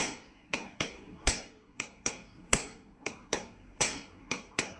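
Hand hammer beating on a metal part of an air cooler under repair: about a dozen sharp blows, irregularly spaced at two to three a second, each with a short ring.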